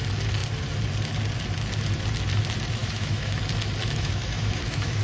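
Leg of mutton frying in a nonstick pan on a gas burner as gravy is spooned over it: a steady low hum under an even hiss with faint crackles.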